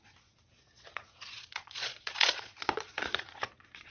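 A small packaging packet being torn open and crinkled by hand, starting about a second in.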